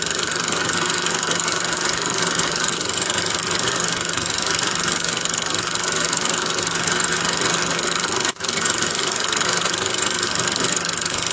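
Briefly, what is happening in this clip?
Small 12 V DC motor driving a homemade crank-and-piston air pump through plastic gears, running steadily with a mechanical buzz as it pumps air into a water-filled glass.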